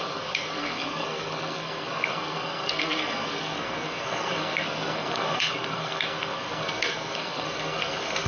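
Chicken pieces frying in their masala gravy in a metal pan, with a steady sizzle and bubble, while a metal spoon stirs and now and then clicks sharply against the pan.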